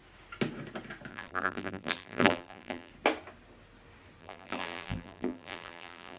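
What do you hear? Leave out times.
Handling noise from setting up the soundbar: scattered clicks and knocks with bursts of plastic bag rustling.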